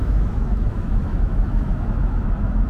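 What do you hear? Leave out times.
Road traffic: a city bus and cars driving past, a steady low rumble of engines and tyres.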